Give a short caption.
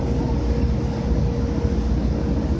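Heavy crane machinery hoisting a ship's hatch cover, running with a loud, steady rumble and a constant whine that holds one pitch.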